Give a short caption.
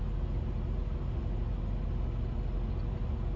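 Steady rumble of a car's engine and tyres at highway speed, heard from inside the car.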